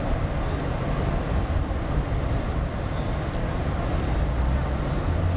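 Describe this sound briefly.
Steady city din: road traffic rumble mixed with indistinct voices.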